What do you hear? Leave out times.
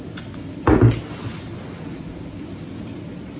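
Plastic screw cap on a bottled drink being twisted open, giving a series of short light clicks.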